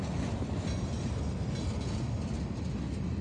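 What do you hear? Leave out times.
Manifest freight train's cars rolling past: steel wheels on the rails making a loud, steady rumble.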